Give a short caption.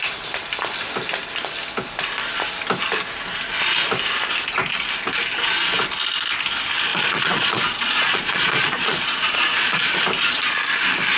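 Auger bit turned by a hand brace boring a hole into plywood: a steady run of small clicks and scraping as the cutters shave the plies and lift wood curls.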